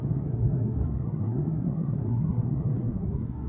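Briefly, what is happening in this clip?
Steady low rumble of an Airbus A340 cabin at cruise, from engine and airflow noise, even and unchanging.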